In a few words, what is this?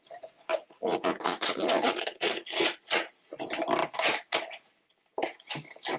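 candy wrapper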